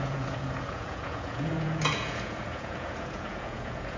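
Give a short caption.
Steady faint kitchen hiss as cooked side dishes are moved with chopsticks into glass storage containers.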